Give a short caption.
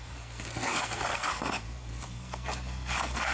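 Plastic snow shovel scraping and pushing snow across stone steps in repeated strokes.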